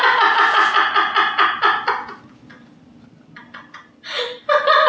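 A man laughing: a rapid run of "ha" pulses that tails off about two seconds in. After a short pause with faint breaths, another burst of laughter comes near the end.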